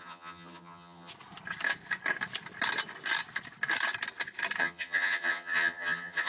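A rag scrubbed hard over a steel engine sump (oil pan) with wax and grease remover: a fast run of rubbing and rattling that starts about one and a half seconds in, with a thin steady tone running through it.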